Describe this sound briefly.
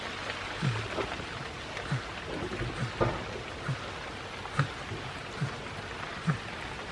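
Rain falling steadily in a steady hiss.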